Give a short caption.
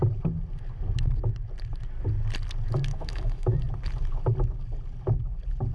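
Outrigger canoe paddled at race pace: paddle blades splashing into the water again and again, and spray slapping at the stern, over a constant low rumble of wind and water on the microphone.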